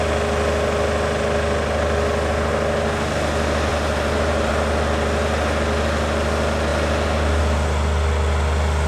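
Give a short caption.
Large diesel engine running steadily at a constant speed, a deep drone with a few steady tones above it.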